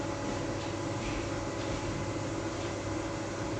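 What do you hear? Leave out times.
Steady low machine hum, like a fan or appliance running, with faint soft rustles of flatbread being handled.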